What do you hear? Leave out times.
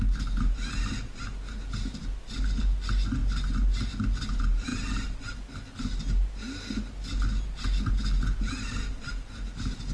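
Lego Mindstorms NXT servo motors whining and plastic gears and beams clattering as a Lego robot flips and turns a Rubik's cube move after move, with short rising motor whines as each move starts.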